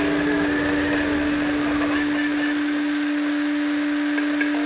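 Electric RC car heard from its onboard camera: a steady, unchanging electric hum runs throughout. Under it a low tyre rumble on asphalt drops away about two seconds in.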